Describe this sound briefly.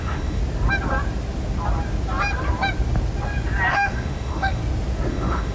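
A faint series of short honking calls, about a dozen, irregularly spaced.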